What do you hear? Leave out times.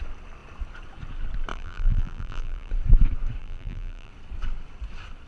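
Water sloshing and splashing around a kayak.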